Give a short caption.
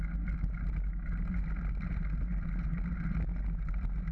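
Wind buffeting a bike-mounted action camera's microphone, with tyres rumbling over gravel on a fast descent of a dirt road.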